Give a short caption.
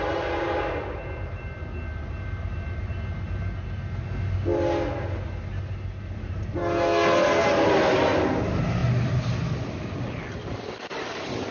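Diesel freight locomotive's air horn sounding the grade-crossing signal as it approaches: two long blasts, a short one and a final long one, growing louder.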